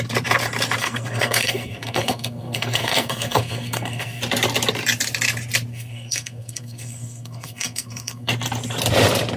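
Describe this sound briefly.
9mm cartridges being pushed one at a time into a 33-round Glock extended magazine with a speed loader: irregular clicks and snaps as each round seats against the magazine's new, stiff spring.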